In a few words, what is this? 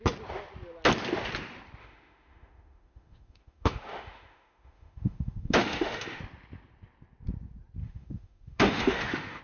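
gunshot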